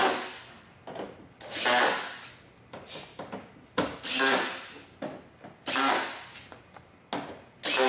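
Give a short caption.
Cordless drill-driver run in short bursts, one screw after another, as it drives the tailgate liner's screws fully home.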